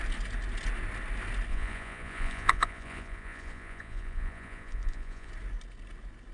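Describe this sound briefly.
Giant Glory downhill mountain bike riding a dirt singletrack, heard through a helmet-mounted GoPro: steady wind and tyre rumble with the bike rattling over the ground.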